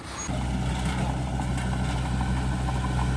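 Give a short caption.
Heavy diesel engines of a dump truck and a bulldozer running steadily under load. The engine sound cuts and changes abruptly several times.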